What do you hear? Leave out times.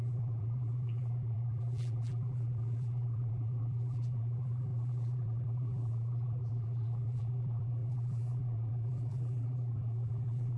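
A steady low hum, unchanging in pitch and level, with a few faint clicks over it.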